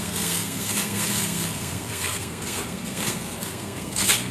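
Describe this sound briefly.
Gas stove burner running under a wok of chicken soup: a steady low hum and rush.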